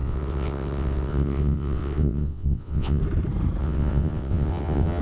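Kawasaki KLX110L pit bike's small single-cylinder four-stroke engine being ridden, revving up and down under the throttle. The revs dip briefly about two and a half seconds in, then climb again.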